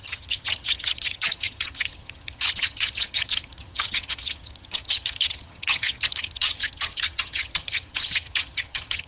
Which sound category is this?
Sound effects > Other